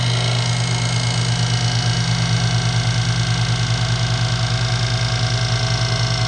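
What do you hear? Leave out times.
Harbor Freight 10 x 18 benchtop mini wood lathe running with a steady, pulsing motor hum while something is held against the spinning wood to friction-burn its edge, adding a hissing rub. The small motor holds its speed under the friction load.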